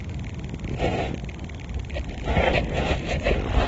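Wind rumbling on a phone's microphone while the phone is swung around, with rustling handling noise that picks up in the second half. A fast, faint ticking from the phone's case runs underneath.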